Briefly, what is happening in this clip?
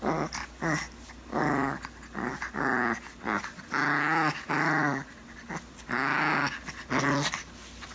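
A small Chinese crested dog play-growling in many short bursts, over and over, while play-biting at a person's hand.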